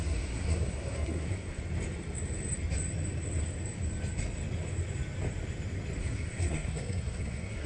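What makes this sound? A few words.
train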